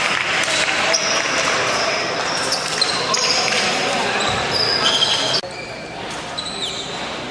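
Live indoor basketball-court ambience: players' voices, short high sneaker squeaks on the hardwood floor and a basketball bouncing, echoing in the hall. The sound level drops abruptly about five and a half seconds in.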